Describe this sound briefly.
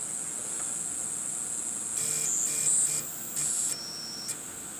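Steady high-pitched electrical whine from the stepper drivers of a CNC-converted 9x20 benchtop lathe.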